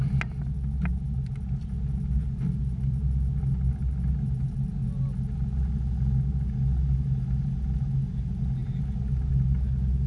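Fishing boat's engine running with a steady low hum. Two sharp clicks come about half a second and half a second in.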